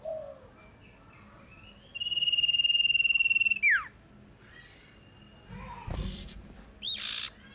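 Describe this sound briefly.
A caged sirtu songbird, in moult, singing loudly. Four long, steady, high whistles each end in a quick downward slide.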